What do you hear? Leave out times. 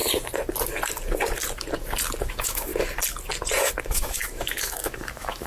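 Close-miked eating of a large meat-stuffed sausage: biting into it and chewing with mouth open, giving a steady run of sharp clicks and wet smacking sounds.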